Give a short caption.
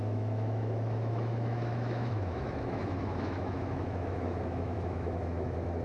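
Kawasaki Ninja 1000's inline-four engine running under way, heard from the rider's helmet.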